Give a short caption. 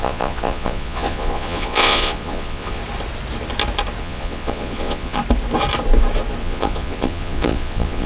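Small plastic LEGO pieces being handled on a hard tabletop: scattered sharp clicks and taps of brick on brick and brick on table, with a few short scraping rustles.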